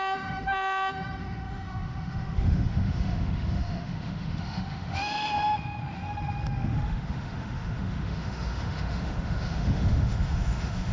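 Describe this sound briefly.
Steam whistle of GWR 1400-class 0-4-2 tank engine No. 1450.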